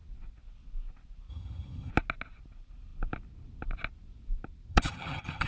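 Footsteps through grass and knocks of handling noise on a body-worn camera, with a louder scraping rustle about four and a half seconds in.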